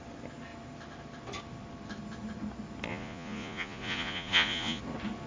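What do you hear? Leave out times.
Camera handling noise.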